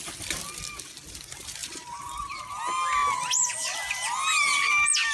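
A group of macaques calling. Several high-pitched squeaks and cries overlap from about two seconds in, with the sharpest, highest squeals a little past halfway and near the end.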